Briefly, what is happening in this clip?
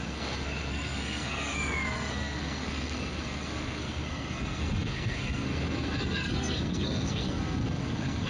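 The RC Extra 300S's motor and propeller whining in flight.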